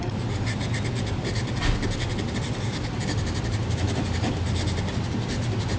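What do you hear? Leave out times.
Light scratching and rubbing of metal on metal as a piston is pushed by finger inside a cast-iron refrigeration compressor's cylinder, with scattered small clicks over a steady low hum.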